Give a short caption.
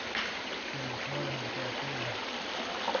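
Shallow creek water running steadily.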